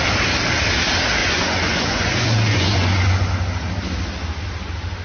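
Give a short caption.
Electric multiple unit passing close along a station platform.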